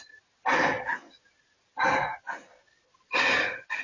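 A woman breathing hard from exertion: three heavy exhales, about one every second and a half.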